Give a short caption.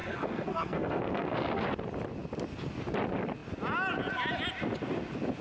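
Wind buffeting the microphone, with distant shouts and calls from footballers on the pitch.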